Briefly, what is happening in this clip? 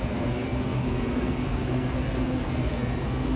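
Taiwan Railways EMU800-series commuter train running alongside an underground platform, its motors giving a steady low hum.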